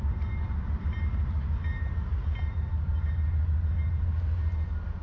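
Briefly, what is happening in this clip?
Norfolk Southern freight train's diesel locomotive air horn.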